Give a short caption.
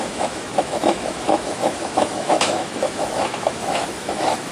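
Palette knife scraping and dabbing paint on a board: rapid, irregular short scrapes and ticks, with a few sharper taps.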